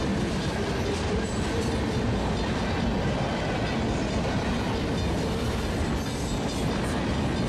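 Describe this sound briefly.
Freight cars of a long mixed freight train rolling steadily past: a continuous, even rumble and rattle of steel wheels on rail, with scattered clicks as wheels pass over rail joints.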